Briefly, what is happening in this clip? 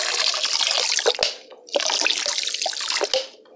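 Alcohol vinegar glugging out of a plastic bottle into a basin of used cooking oil and lye solution, splashing in several spurts with short pauses in between because it is slow to come out, with a few sharp clicks.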